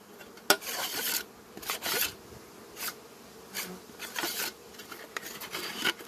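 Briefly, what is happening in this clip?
Honeybees humming steadily around an open hive.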